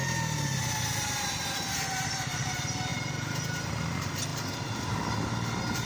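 Motorcycle engine running at low revs, with the engines of the tractors following behind. A faint high whine slowly falls in pitch. The engine sound eases off about half a second in and picks up again near the end.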